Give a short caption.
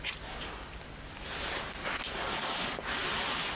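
Clear plastic bags of model-kit parts crinkling and rustling as they are handled, with a few sharp clicks.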